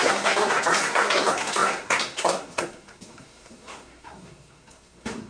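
Small audience applauding: dense clapping that thins out about one and a half to two and a half seconds in and dies away. A single thump near the end.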